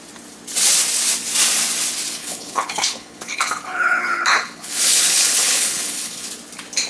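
Cat eating dry kibble from a bowl: crunching, with sharp clicks of food and teeth against the bowl. About three and a half seconds in, a short meow.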